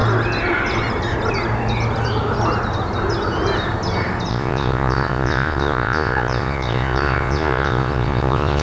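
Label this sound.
frog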